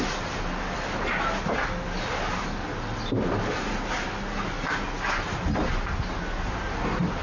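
Walnut credenza being turned over by hand, its wooden case knocking and bumping a few times. The loudest knock comes about three seconds in.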